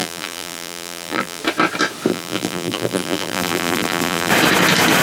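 A few short, sharp metallic clicks from a screwdriver working the screws that hold the magnets in an old hard disk drive's aluminium case, with near silence between them.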